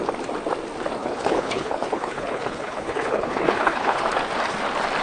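Horses walking by on a gravel road, their hooves and a load of bamboo poles dragged by one of them crunching and scraping over the gravel. The dense crackle grows a little louder toward the end.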